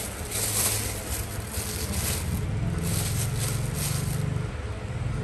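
A low engine drone, its pitch rising slightly about halfway through and settling again, with light crinkling of a plastic bag.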